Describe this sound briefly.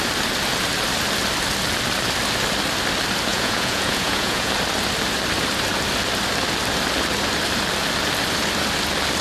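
Heavy rain pouring down in a steady, loud hiss.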